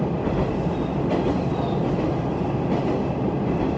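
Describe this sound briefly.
Heisei Chikuho Railway diesel railcar running steadily, heard from inside the passenger cabin: an even rumble of engine and wheels on rail, with a few sharp clicks along the way.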